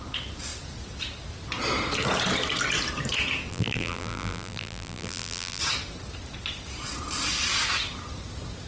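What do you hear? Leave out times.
HeadBlade S4 Moto razor scraping through shave gel and stubble on a scalp: a series of short, faint strokes with pauses between them.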